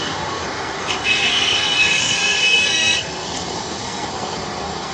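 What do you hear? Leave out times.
A multi-car Alexandria Raml tram passing close by.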